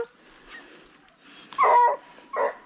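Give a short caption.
Hunting dogs giving voice in a rabbit chase: a few sharp yelps that fall in pitch.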